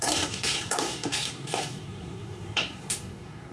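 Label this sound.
spoon in pan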